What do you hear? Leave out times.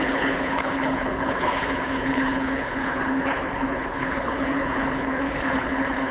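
Ice-hockey skates gliding and scraping on ice, with a steady rush of noise and a constant hum over a player-worn camera's microphone.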